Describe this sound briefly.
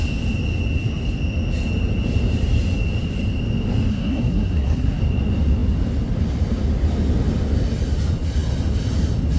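Double-stack intermodal freight train rolling through a curve, its wheels squealing against the rail.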